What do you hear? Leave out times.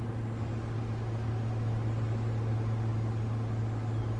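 Steady low machine hum with a constant pitch, over a background hiss.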